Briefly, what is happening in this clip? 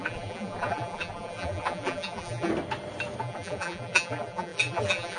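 LG Direct Drive front-loading washing machine in its wash cycle: the drum tumbles a sudsy load with a low motor hum and frequent clicks and clinks as the laundry drops.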